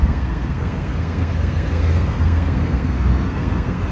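Steady low background rumble with no distinct events, and one short metallic click of the ratchet and socket on a manifold bolt near the end.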